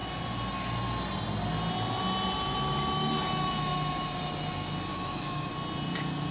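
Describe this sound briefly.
Small RC helicopter (FX052) in flight: its motor and rotors make a steady whine whose pitch rises and falls slightly as it manoeuvres.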